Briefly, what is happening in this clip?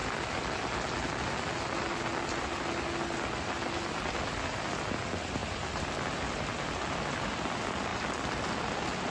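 Heavy rain falling steadily on paved lanes and roofs, with water dripping from the eaves.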